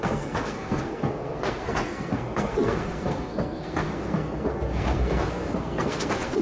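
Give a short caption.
Freight train running along the track.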